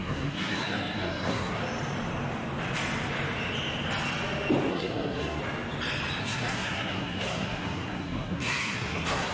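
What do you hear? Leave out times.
Noise of a ball hockey game in a large hall, steady throughout.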